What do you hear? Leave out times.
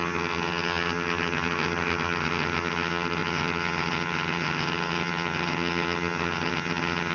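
Manitou Ranger backhoe loader's diesel engine running steadily while the backhoe boom is worked on the hydraulics.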